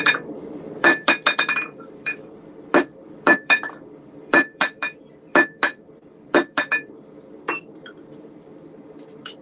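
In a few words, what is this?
hammer on anvil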